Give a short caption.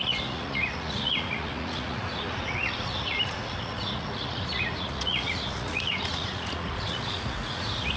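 Birds chirping over and over in short calls, over a steady low rumble.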